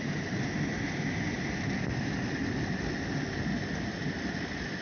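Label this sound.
rain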